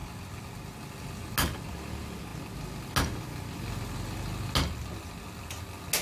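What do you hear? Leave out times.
Hand hammer striking steel.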